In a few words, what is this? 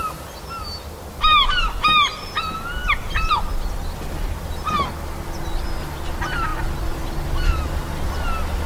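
bird flock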